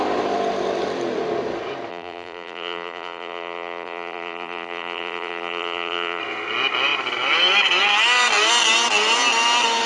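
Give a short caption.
Snowmobile engines running hard on a climb, the revs wavering up and down.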